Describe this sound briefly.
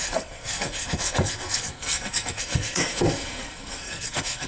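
Kitchen knife cutting through unbaked banitsa, layers of raw filo pastry and cheese in a metal baking tin: soft scraping and rubbing strokes.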